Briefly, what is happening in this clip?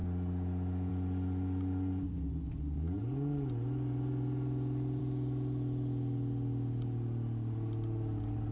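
Toyota Soarer's single-turbo 2JZ straight-six pulling steadily under way.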